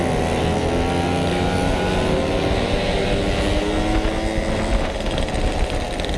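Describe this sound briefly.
Yamaha RX-King two-stroke motorcycle engine running under way, its pitch climbing and falling as the throttle opens and closes.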